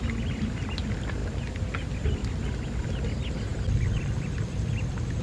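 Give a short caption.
A flock of ducklings peeping.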